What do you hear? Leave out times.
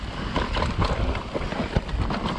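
Mountain bike descending a rocky, loamy dirt trail at speed: tires crunching and skidding over dirt and rocks, with frequent clicks and rattles from the bike, and wind rumbling on the microphone.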